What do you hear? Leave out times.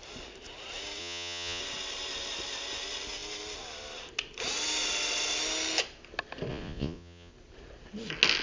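Cordless drill motor running in two spells: a longer, softer run whose pitch shifts slightly as it winds up.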